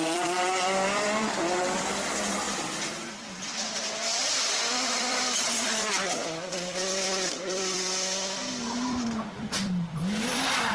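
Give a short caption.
Rally cars driven flat out past the roadside, their engines revving up and dropping back over and over through gear changes, with some tyre noise. Several separate passes follow one another.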